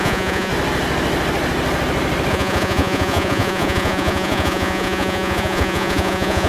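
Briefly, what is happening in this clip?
Small single-cylinder horizontal diesel engine running steadily, driving a spice-grinding mill.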